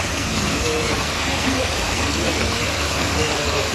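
Water pouring steadily down an artificial rock waterfall, a constant, even rush of falling and splashing water.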